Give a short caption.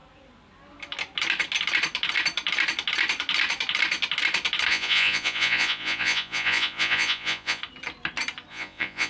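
Rapid metallic clicking from a hand-operated screw press being wound down onto a steel sleeve in a rebuilt ball-joint housing.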